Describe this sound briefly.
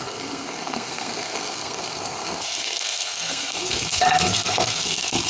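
Chopped spinach being stirred in an aluminium pan with a wooden spoon: a soft steady cooking noise with an occasional knock of the spoon on the pan.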